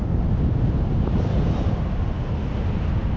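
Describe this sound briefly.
Wind buffeting the microphone: a steady, loud rushing roar, heaviest in the low end.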